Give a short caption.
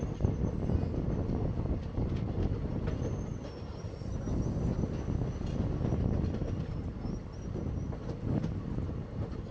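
Passenger train running along the track: a steady rumble with a continuous clatter of wheels clicking over rail joints.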